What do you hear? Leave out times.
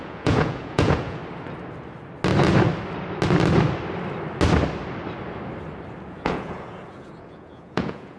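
Daytime fireworks display: a rapid, irregular run of loud bangs from aerial shells bursting, each trailing off in an echo.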